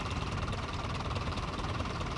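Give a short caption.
Fordson Major tractor's four-cylinder engine running at low revs with a steady, rapid knocking beat as the tractor creeps slowly forward onto the balancing ramp.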